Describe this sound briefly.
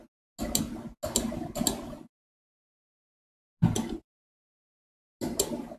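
A string of about eight short clicking bursts from computer input at a desk, each cut off abruptly into dead silence.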